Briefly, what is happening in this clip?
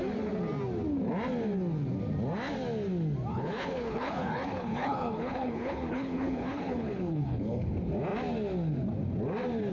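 Motorcycle engines revved hard while standing, more than one at once.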